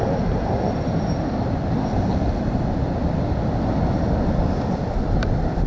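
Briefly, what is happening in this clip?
Wind buffeting the microphone over the wash of surf breaking on the beach: a loud, steady, low noise.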